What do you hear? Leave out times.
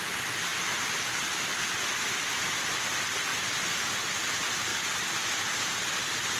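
Stream water rushing and splashing steadily over the rocks of a small waterfall.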